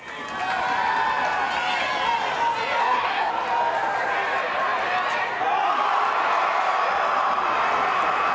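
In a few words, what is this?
crowd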